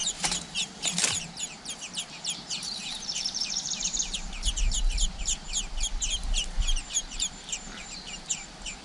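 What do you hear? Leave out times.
Nestling songbirds begging.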